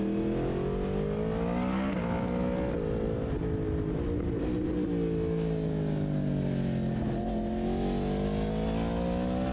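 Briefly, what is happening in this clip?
Yamaha MT-10's crossplane inline-four engine, breathing through a LeoVince decat exhaust, under hard riding. Its pitch climbs and falls again and again as the bike accelerates and slows.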